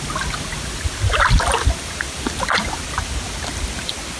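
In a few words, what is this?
water splashing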